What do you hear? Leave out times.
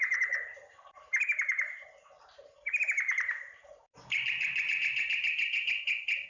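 Yellow-vented bulbul (trucukan) calls, presented as a female's call used as a lure to bring males in.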